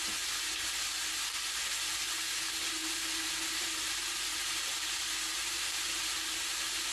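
Chopped chicken fillet and fried onion sizzling steadily in a frying pan.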